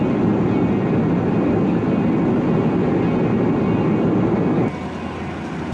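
Steady road and engine noise of a car driving at highway speed, heard from inside the car. About five seconds in it drops to a quieter steady hum.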